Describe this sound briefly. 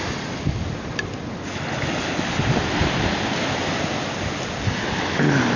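Small waves breaking and washing up a sandy beach, with wind buffeting the microphone.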